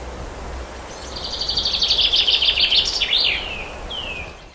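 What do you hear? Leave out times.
Forest birds chirping and calling with insects, many short high calls over and over.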